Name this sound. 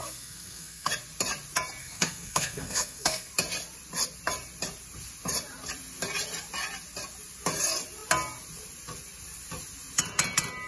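stir-frying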